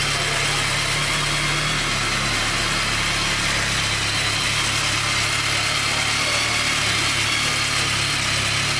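BMW K1300S motorcycle's inline-four engine idling steadily.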